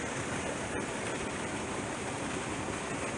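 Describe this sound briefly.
Steady rushing of water from a small stream cascade pouring into a pool.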